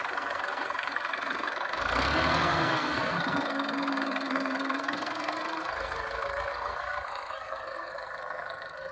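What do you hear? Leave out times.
Farm tractor's diesel engine running under load as it pulls a cultivator through ploughed soil.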